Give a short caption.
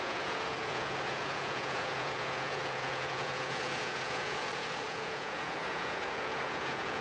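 Claas Lexion 770 combine harvester running loud and steady with its Geringhoff nine-row corn header, with a steady mechanical hum.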